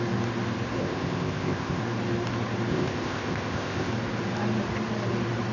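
Steady low mechanical hum, with a few faint clicks of plastic toy-pistol parts being handled about three seconds in.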